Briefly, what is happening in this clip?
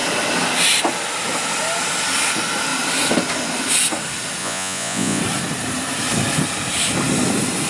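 Victorian Railways K class 2-8-0 steam locomotive running under steam on a test run after overhaul.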